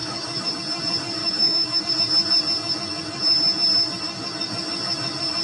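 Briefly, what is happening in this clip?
Lathe turning a truck crankshaft journal with a cutting tool: steady machine running with a constant high whine.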